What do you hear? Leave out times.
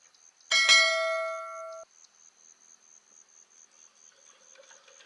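Metal workshop sounds: a sharp click.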